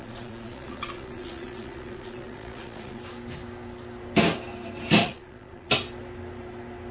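Three sharp clatters of kitchenware, a little under a second apart, over a steady electrical hum. They come just after the metal lid is lifted off an electric injera griddle.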